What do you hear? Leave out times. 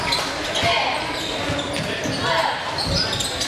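Basketball game sounds in a gym: a basketball bouncing and crowd voices.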